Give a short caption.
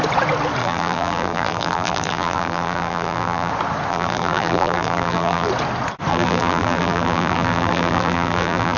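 Shallow river water flowing and rippling steadily.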